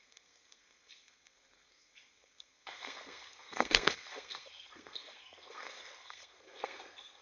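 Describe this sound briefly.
Water splashing and sloshing as people wade through a shallow river.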